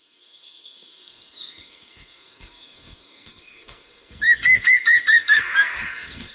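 Woodland birdsong: several birds singing high trills, with a loud run of quick, repeated whistled notes about halfway through, then softer chatter.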